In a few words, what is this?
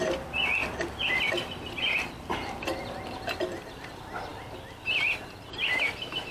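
birds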